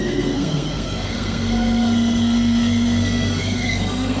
Boulevard de Marengo, Toulouse, France - SNCF station atmosphere
Train, engine, SNCF station atmosphere, Corona Virus Message
Captation : Zoom h4n
France métropolitaine, France